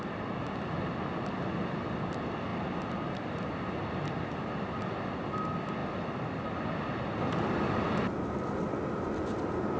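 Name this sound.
engine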